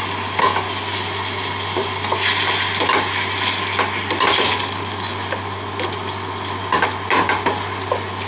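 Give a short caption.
Chicken pieces sizzling in a stainless steel pan as they are stirred and turned with a spatula, which knocks and scrapes against the pan now and then.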